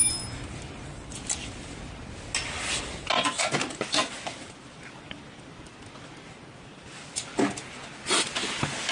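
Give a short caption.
Steel rods and small fittings being handled and fitted by hand: scattered clicks, clinks and light knocks of metal and plastic parts.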